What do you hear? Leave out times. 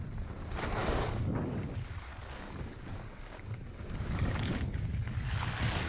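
Wind rumbling on a GoPro's microphone as a skier runs down a groomed piste, with the skis hissing and scraping over the snow in several louder surges at the turns.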